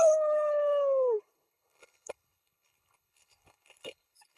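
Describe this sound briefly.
Central Asian shepherd dogs whining and howling.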